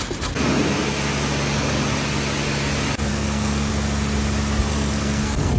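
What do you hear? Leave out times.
A soft detailing brush scrubbing soapy chrome in quick strokes.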